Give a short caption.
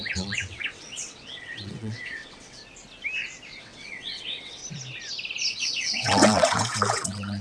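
Songbirds singing, with rapid repeated chirps and trills.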